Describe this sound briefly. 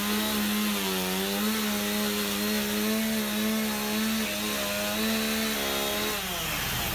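Two-stroke chainsaw fitted with a debarker head running at full throttle as it strips bark from a log.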